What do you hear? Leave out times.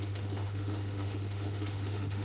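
More powerful aquarium filter running: a steady low electric hum under a constant wash of moving water.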